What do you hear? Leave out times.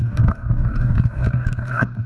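Mountain bike ride heard from a bike-mounted GoPro: a steady low rumble of tyres on the dirt trail and wind on the camera, with many small rattles and knocks as the bike jolts over bumps.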